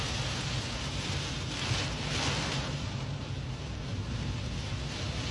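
Severe storm wind and driving rain battering a car, heard from inside the cabin: a steady rushing noise with a deep rumble underneath. A gust swells briefly about one and a half to two and a half seconds in.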